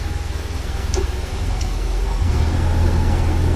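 Boat engine running with a low rumble while docking, growing louder about two seconds in as it is throttled up to manoeuvre.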